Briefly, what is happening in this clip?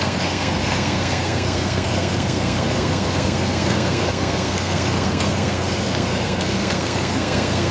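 Commercial atta chakki flour mill running and grinding wheat into flour: a steady low hum under a dense rushing noise.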